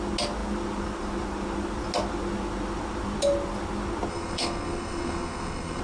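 Relays inside a Sencore LC102 capacitor-inductor analyzer clicking as they switch during a leakage test, four sharp clicks about one to two seconds apart over a steady low hum. Both relays are switching; the repairer suspects a bad contact in the one that discharges the capacitor under test.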